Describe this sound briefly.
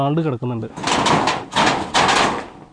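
A man's voice speaks briefly.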